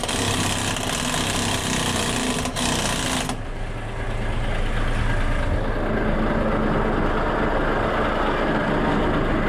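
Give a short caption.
Large truck engine running steadily.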